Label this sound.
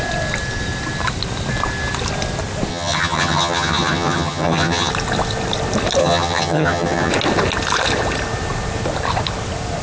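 fish shocker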